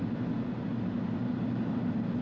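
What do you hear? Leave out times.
Car driving, heard from inside the cabin: a steady low rumble of engine and tyre noise that holds level throughout.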